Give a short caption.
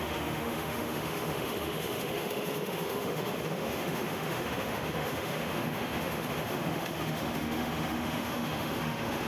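Tractor's diesel engine and its rear-mounted rotavator running steadily, a continuous loud mechanical drone.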